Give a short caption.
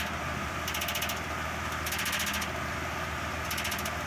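A Foley Belsaw M11 circular sawmill, driven by a tractor through its PTO, cutting a board.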